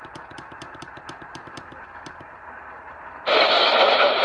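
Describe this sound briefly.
A portable radio: a rapid, even run of faint clicks over low hiss.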